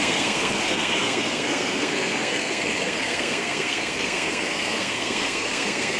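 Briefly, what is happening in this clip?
Shallow mountain stream rushing over stones: a steady water hiss that grows louder through the first two-thirds.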